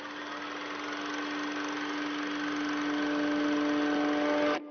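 Jeep Compass engine running as the SUV approaches, a steady hum that grows steadily louder, then cuts off abruptly near the end.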